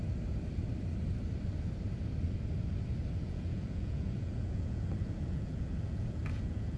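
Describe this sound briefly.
Steady low rumble of an airliner cabin in flight on descent: engine and airflow noise heard from a window seat.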